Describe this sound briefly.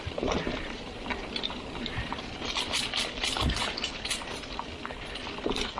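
Mountain bike tyres rolling over dry fallen leaves and twigs on a dirt trail: a continuous crackling rustle, with scattered clicks and knocks as the bike jolts over bumps.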